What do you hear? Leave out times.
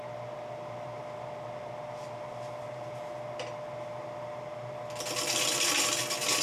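Wood lathe running with a steady motor hum while a bowl gouge cuts the outside of a spinning wet red alder bowl blank, the shavings hissing off the tool.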